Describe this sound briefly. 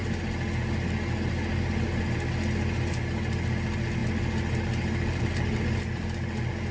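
Shielded metal arc (stick) welding with a 7018 rod on a 4-inch pipe: a steady arc crackle. Under it runs the constant drone of an engine.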